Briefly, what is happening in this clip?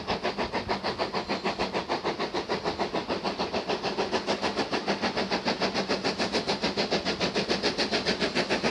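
Steam locomotive hauling a train, its exhaust beats coming in a fast, even rhythm and growing steadily louder as it approaches.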